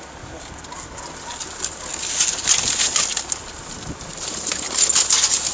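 Two bursts of rustling and scraping picked up on a body-worn camera's microphone, one about one and a half seconds in and one about four and a half seconds in, over a steady low hum.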